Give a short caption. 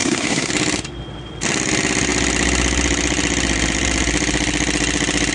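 Impact wrench hammering as it tightens a crankshaft nut on a motorcycle engine, in two runs.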